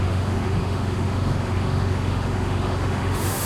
Burgess Road, Southampton, UK - 053 Night bus